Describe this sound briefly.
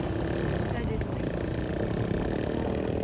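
Small engines of a youth side-by-side UTV and a child's dirt bike running steadily as they ride off down a gravel drive.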